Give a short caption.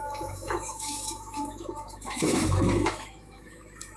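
JCB 3DX backhoe loader's diesel engine and hydraulics working as the backhoe dumps a bucket of soil and stones into a tractor trolley and swings back.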